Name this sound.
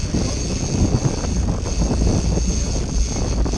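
boat engine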